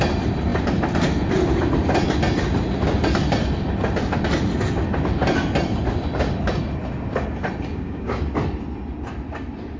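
Freight train of steel gondola cars rolling past close by, with a steady rumble and the wheels clicking sharply over rail joints. The sound fades over the last few seconds as the cars move away.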